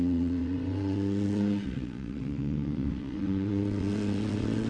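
Turbocharged engine of a BMW M car accelerating in third gear, its note climbing, then easing off about two seconds in as the blow-off valve vents, and pulling again from about three seconds.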